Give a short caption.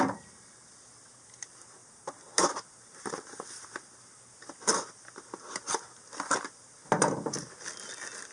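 Small cardboard box being handled and opened by hand: irregular scrapes, taps and rustles of cardboard and packaging.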